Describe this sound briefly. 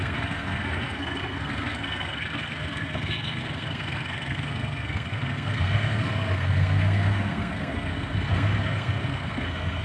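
Passenger jeepney's engine running under way, heard from the driver's seat, with steady road noise.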